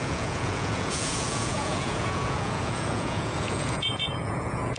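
Engines of heavy haulage trucks carrying tanks, running in a steady low rumble as the convoy passes, with a short hiss of air brakes about a second in. Two sharp clicks come near the end.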